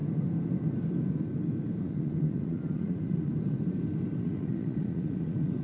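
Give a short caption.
Jet airliner's engines during takeoff and initial climb, heard from inside the cabin: a loud, steady low roar with a constant high whine over it, easing slightly as the climb goes on.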